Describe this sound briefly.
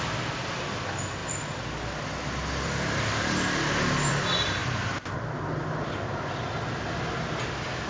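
Steady road traffic noise, cars and other vehicles passing.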